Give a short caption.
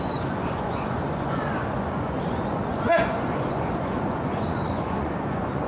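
Birds calling over steady outdoor background noise.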